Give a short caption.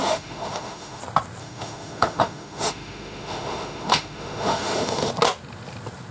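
Plastic body shell of a model Class 31 diesel locomotive being handled and pressed onto its chassis: soft rubbing and rustling with a series of small plastic clicks and knocks.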